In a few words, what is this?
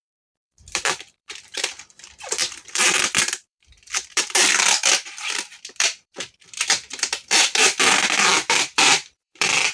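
adhesive tape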